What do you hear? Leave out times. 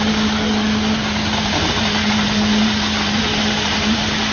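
Construction machinery running steadily during a concrete slab pour.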